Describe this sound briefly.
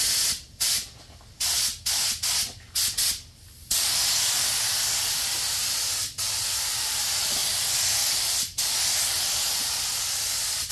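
Compressed-air spray gun hissing steadily as it sprays chrome paint, with quick breaks where the trigger is let off.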